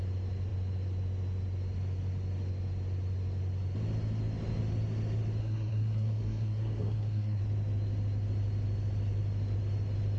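Piper Archer's four-cylinder piston engine and propeller droning steadily in the cabin on a throttled-back approach. The drone gets a little louder and rougher about three and a half seconds in.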